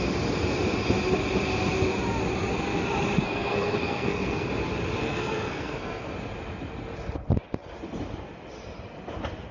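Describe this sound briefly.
Metro-North M8 electric multiple-unit train pulling out of the station.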